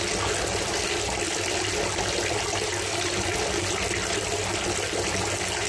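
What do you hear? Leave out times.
A thin stream of cold water running steadily from a bathtub tap into the tub.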